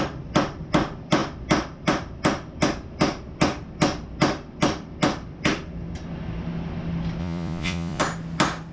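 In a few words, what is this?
hammer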